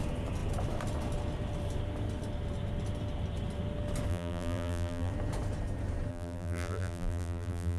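Cabin noise aboard a moving Marcopolo Paradiso 1800 DD double-decker coach on a Scania chassis: a steady low engine and road drone with a faint, steady whine, and a few light clicks.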